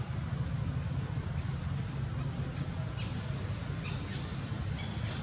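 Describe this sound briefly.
Outdoor forest ambience: a steady high-pitched insect drone.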